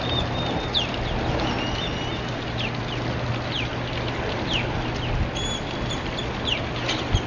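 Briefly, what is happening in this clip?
Steady rushing outdoor noise at the foot of a dam wall.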